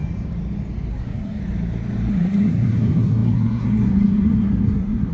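Street traffic: a car's engine running as it drives past, the low hum swelling about halfway through and easing off toward the end.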